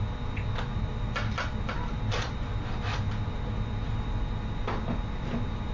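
A scatter of light wooden knocks and clicks, about eight in six seconds, from boards and a cordless drill being handled while a small wooden box is fitted together. The clearest knocks come about two and a half seconds in and near the end.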